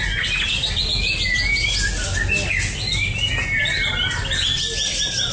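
Several caged white-rumped shamas (murai batu) singing at once: fast, overlapping runs of high whistled and chattering phrases.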